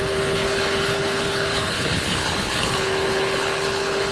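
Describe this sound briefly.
Honda Wave 100's single-cylinder four-stroke engine running hard at high revs under heavy wind rush, its note climbing slowly as the bike gathers speed.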